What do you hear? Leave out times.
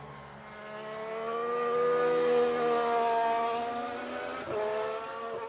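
Red Bull RB12 Formula 1 car's 1.6-litre turbocharged V6 passing close at speed, its engine note building to a loud peak with the pitch sliding slowly.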